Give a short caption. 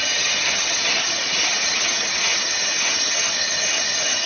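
Wet tile saw running, its motor giving a steady whine.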